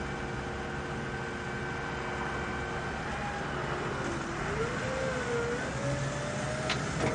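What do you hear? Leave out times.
Tractor and Grimme Tectron 410 self-propelled potato harvester running, a steady machine hum with several steady tones.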